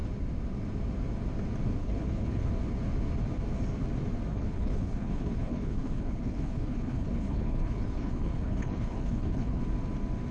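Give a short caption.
Airbus A330-200 cabin noise in flight, heard from a window seat beside the wing: a steady deep rumble of the jet engines and airflow, with a faint steady tone above it.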